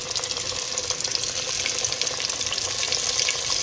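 Floured freshwater drum (gaspergou) fillets deep-frying in hot oil: a steady sizzle crackling with many fine pops, the sound of oil hot enough for the fish to fry right away.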